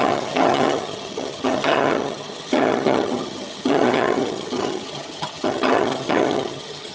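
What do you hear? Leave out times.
Steak sizzling in a hot cast-iron skillet on the grill, with about a dozen irregular scrapes and knocks of a metal utensil against the pan.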